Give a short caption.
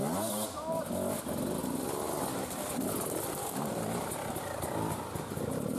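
Enduro motorcycle engines revving hard on and off the throttle, the pitch rising and falling quickly as the riders pick their way through rough, muddy trail.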